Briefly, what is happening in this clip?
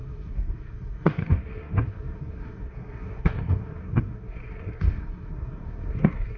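Far-off fireworks shells bursting, heard from about 4,000 feet away.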